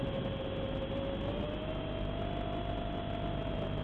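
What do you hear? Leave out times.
Whine of an FPV racing quadcopter's four Cobra 2204 2300kv brushless motors spinning Dalprop 5040 three-blade props, heard from on board over a steady hiss.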